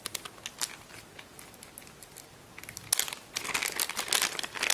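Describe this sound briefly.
A crinkly black plastic wrapper being handled and peeled off a new printer ribbon spool.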